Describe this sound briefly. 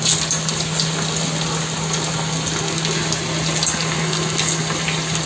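Marinated chicken pieces deep-frying in hot oil in a kadai: a steady sizzle with scattered pops and crackles as the oil bubbles hard around them, over a steady low hum.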